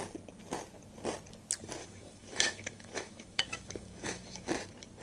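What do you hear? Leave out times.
Crunching and chewing of Nesquik Duo chocolate cereal balls in milk, in short, irregular crunches.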